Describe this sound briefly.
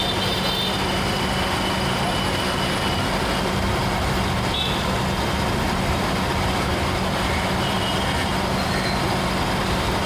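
A car engine idling steadily with a constant low hum, under the open bonnet of a Hindustan Ambassador while its air-conditioning is charged with refrigerant through a gauge manifold.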